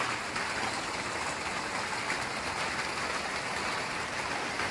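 Steady rushing and splashing of water in a fish pond.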